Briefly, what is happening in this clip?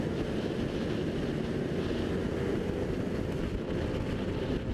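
Race car engine under hard acceleration, heard onboard; the engine note climbs slowly and steps down a few times, as at upshifts.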